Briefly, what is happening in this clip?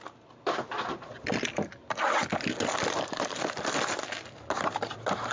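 Clear plastic shrink wrap being torn and crumpled off trading-card boxes by hand, in uneven bursts of crinkling and crackling.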